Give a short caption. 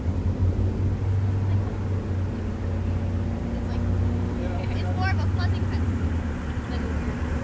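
Low, steady engine hum of a motor vehicle.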